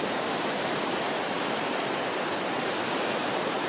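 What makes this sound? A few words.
surf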